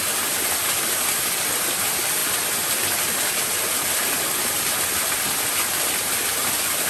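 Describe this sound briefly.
Small waterfall pouring over boulders into a rocky pool: a steady rushing splash of water.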